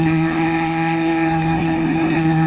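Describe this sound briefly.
Vintage open-cockpit race car's engine at full racing speed, heard from the cockpit.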